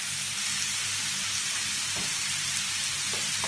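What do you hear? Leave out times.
Julienned carrots and green beans sizzling in a hot frying pan, a steady hiss with a few faint ticks, as they are briefly sautéed to stay crunchy. A steady low hum runs underneath.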